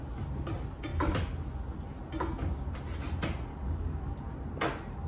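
Metal cutlery clinking and scraping against a frying pan of meat pieces: several separate clinks, the sharpest near the end, over a low steady hum.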